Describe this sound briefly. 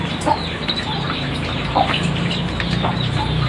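Several cats eating homemade wet food from bowls, with many small irregular clicks and smacks of chewing and lapping over a low steady hum.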